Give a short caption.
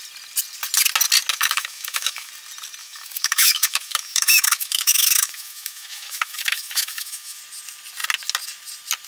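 Wooden boards being handled and fitted together by hand: irregular light knocks, scrapes and rattles.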